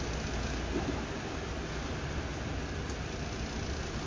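Steady noise inside a vehicle cab in heavy rain: the engine runs with a low rumble under an even hiss of rain on the roof and windscreen.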